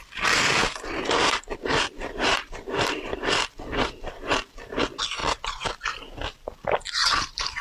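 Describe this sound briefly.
Bites into a block of soft, compacted shaved ice and crunchy chewing of it, close to the microphone: several loud crunching bites.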